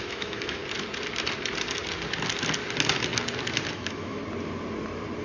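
HO scale model train, a steam locomotive pulling tank cars, rolling past with its wheels making a rapid, uneven clicking on the track. The clicking stops about four seconds in, leaving a quieter steady hum.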